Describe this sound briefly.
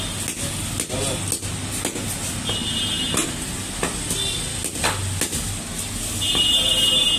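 Knife scraping and knocking against a whole fish and a wooden chopping block while the fish is scaled and cut, with irregular sharp taps, over busy market and street background noise.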